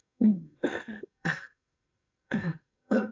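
A person clearing their throat and coughing in about six short bursts, heard over a video call's audio, with dead silence between the bursts.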